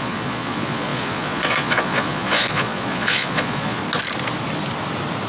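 Socket ratchet wrench clicking in several short bursts, about a second apart, as it is worked back and forth on a bolt.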